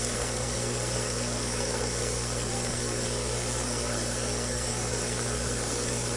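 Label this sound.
hum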